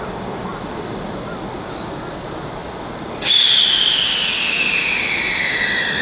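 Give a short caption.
A JR Central 313 series electric train standing at a station, with a steady background hum.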